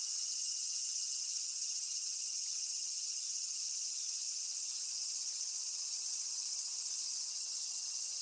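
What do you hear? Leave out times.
A loud chorus of cicadas: a dense, steady high-pitched drone that holds without a break.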